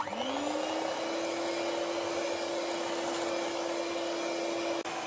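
Electric hand mixer switched on, its motor whine rising quickly in pitch as it spins up and then running steadily as the twin beaters whip chilled cream in a glass bowl.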